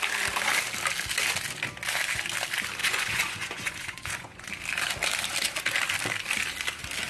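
Crinkly plastic wrapper being peeled and torn open by hand: a dense crackling rustle with a couple of brief lulls.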